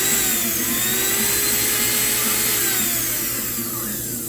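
Faet Quick Mixer's brushed electric motor running at high speed, its whine rising and falling, then stopping just before the end. This is the test run after the switch contact plates were raised, and the motor now starts.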